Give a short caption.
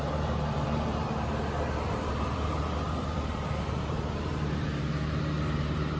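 Single-engine light aircraft's piston engine and propeller droning steadily in cruise flight, heard inside the cockpit.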